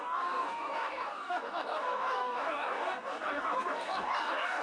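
A group of voices laughing and chattering over one another.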